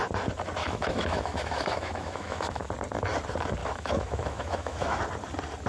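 A sheet of A5 copy paper being folded and creased by hand against a tabletop: irregular taps, crinkles and rubbing as fingers press the folds flat.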